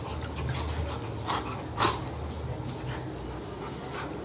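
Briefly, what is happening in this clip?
A Labrador retriever and a beagle play-fighting.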